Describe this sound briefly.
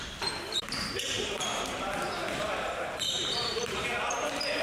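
A basketball being dribbled on a hardwood gym floor, with players' voices calling out in the big hall.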